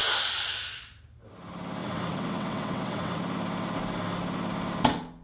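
Automated filter integrity tester starting a water intrusion test: a high-pitched hiss of air for about a second and a half, then a steady mechanical hum for about three and a half seconds that stops with a sharp click.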